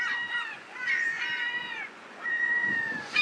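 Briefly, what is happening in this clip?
A flock of gulls calling over one another, many short arched squawks overlapping.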